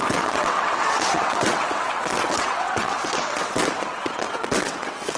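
Aerial fireworks going off: a rapid, irregular series of bangs and pops.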